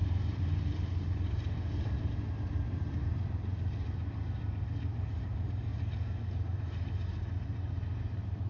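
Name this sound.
diesel locomotive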